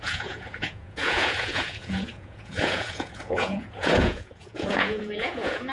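Clear plastic garment bags rustling and crinkling as they are handled, with a sharp thud about three and a half seconds in.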